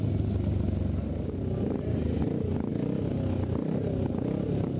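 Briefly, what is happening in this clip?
Several speedway motorcycles running close by, engines revving up and down.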